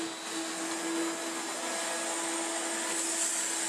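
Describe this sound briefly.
Hoover Turbopower 2 upright vacuum cleaner running steadily on carpet, a motor hum and whine with rushing air, as it is pushed back and forth sucking up scraps of shredded paper.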